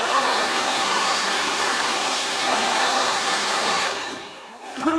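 Handheld electric hair dryer running steadily, blowing its rush of air into a man's open mouth, with his strained voice faintly heard through it. The dryer cuts off about four seconds in, and a voice starts up near the end.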